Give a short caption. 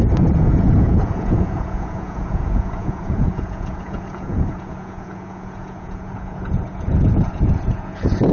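Tractor-mounted hydraulic rotary tiller tilling soil and shredding weeds, over the steady hum of the tractor engine and hydraulics.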